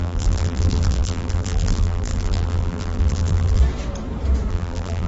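Typing on a computer keyboard: a run of faint, irregular key clicks.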